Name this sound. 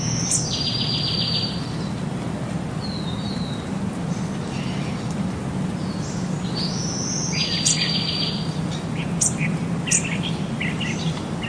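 songbird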